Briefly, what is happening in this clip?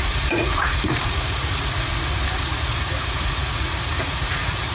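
Onion, garlic and chili sautéing in melted butter in a wok, a steady sizzle with scattered sharp pops and clicks.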